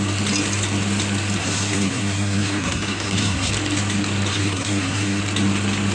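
Chicken, potatoes and peas simmering in sauce in a frying pan on a gas hob over low heat: a faint irregular crackle and patter over a steady low hum.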